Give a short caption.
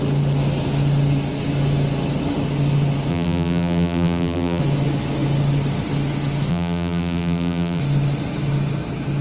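Ariens Zoom 42 zero-turn mower running with its blades engaged.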